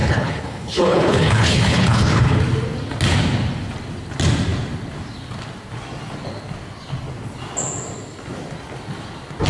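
Basketballs bouncing on a hardwood gym floor: a few separate thuds, each ringing briefly in the large hall, the last about four and a half seconds in.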